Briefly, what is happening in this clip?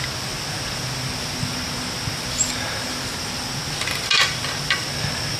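A wooden hearth board set down hard.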